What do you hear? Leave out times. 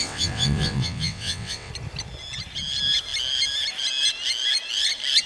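Wild animal calls.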